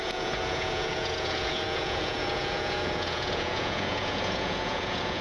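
Steady flight-deck noise of an airliner on the runway: engine noise and rushing air, with a few steady whining tones running through it.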